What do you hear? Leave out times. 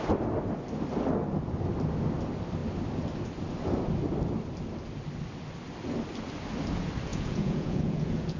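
Thunder over steady rain.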